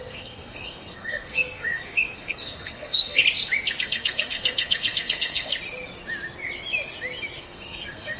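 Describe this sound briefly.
Birds chirping and singing in repeated bursts with short pauses between, including a fast rattling trill and a few held whistled notes.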